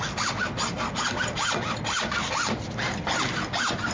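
A hand hacksaw cutting through PVC pipe in steady back-and-forth strokes, about two to three a second. Each stroke gives a rasping scrape with a short squeak from the blade.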